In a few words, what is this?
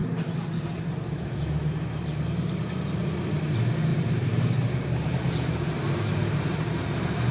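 car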